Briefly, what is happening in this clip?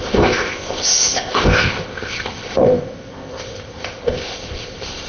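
Handling noises.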